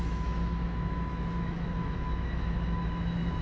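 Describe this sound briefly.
TTC Line 1 subway train running.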